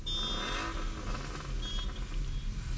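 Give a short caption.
Toyota 86's flat-four engine heard from inside the cabin while driving, over tyre noise on a wet road.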